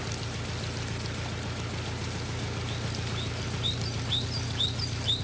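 Canal boat's engine running steadily with a low, even throb and water noise. From about three seconds in, a bird calls a short falling note over and over, about two a second.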